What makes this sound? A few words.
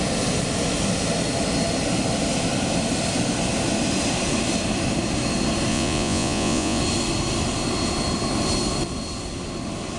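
jet engine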